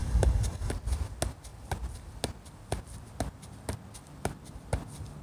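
A soccer ball being juggled, with steady, evenly spaced taps of the ball off the foot about two a second. A low rumble fades out within the first second.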